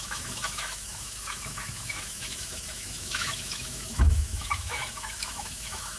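Kitchen tap running into a stainless steel sink as halved bell peppers are rinsed under the stream, the water splashing off them. A single low thump a little past halfway stands out as the loudest sound.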